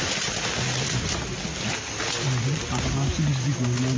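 Short, low vocal murmurs or grunts, with a run of sharp crackles in the first second or so.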